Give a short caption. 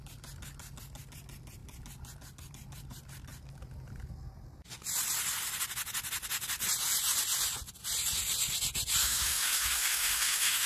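Hand scrub brush scrubbing the wet face of a flat stone grave marker in fast, even back-and-forth strokes.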